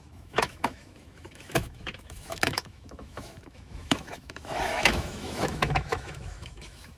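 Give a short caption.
A 2014 Dodge Grand Caravan's fold-into-floor seat being stowed by hand: a string of sharp clicks and clunks from the seat's latches and hinges.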